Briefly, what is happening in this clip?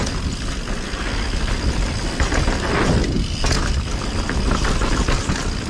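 Mountain bike descending a rocky, rooty dirt trail: tyres rolling on dirt and the bike rattling, with repeated sharp knocks as it hits rocks and roots. A steady low rumble of wind on the camera microphone runs underneath.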